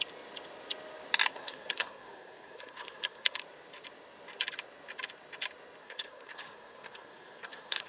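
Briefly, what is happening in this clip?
Scattered light clicks and taps of hand marking tools (dividers, a sliding bevel and a pen) being handled and set against a wooden board while dovetail tails are laid out, over a faint steady hum.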